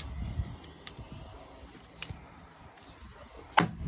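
Pneumatic nail gun firing once near the end, a single sharp shot as a nail is driven into the wood framing. Before it come a few light clicks and taps of handling.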